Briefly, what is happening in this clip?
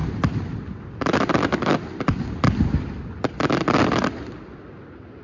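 Fireworks display.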